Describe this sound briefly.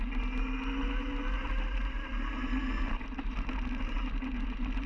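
Tacita T-Race electric enduro motorcycle's motor and drivetrain whining, the whine gliding up and down in pitch as the bike speeds up and slows on a dirt trail. Wind rumbles on the microphone throughout, with a few knocks from bumps in the track.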